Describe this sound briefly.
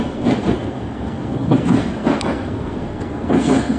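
Train running, heard from on board: a steady low rumble broken by irregular clacks of the wheels over rail joints.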